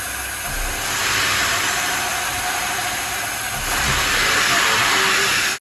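Creality K2 Plus 3D printer running mid-print, a steady, very quiet hiss that swells twice as the print head works, then cuts off suddenly near the end.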